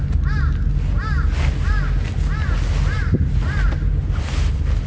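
A crow cawing, a run of about seven evenly spaced calls that stop a little under four seconds in, over a steady low rumble.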